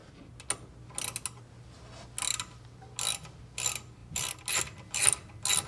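Hand ratchet with a socket clicking as it is swung back and forth to unscrew a brake caliper slide pin bolt. A few single clicks come first, then a run of quick ratcheting strokes, about two a second.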